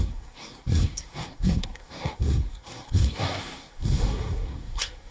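Hands taking apart a small plastic USB audio mixer: Torx screws backed out of the input jacks and the case handled, giving soft low bumps and rustles about once a second, a longer scraping rustle around three and a half seconds in, and two sharp clicks near the end.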